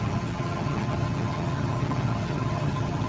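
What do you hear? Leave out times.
Zanussi integrated washing machine's drain pump humming steadily as it empties the drum ahead of the intermediate spin.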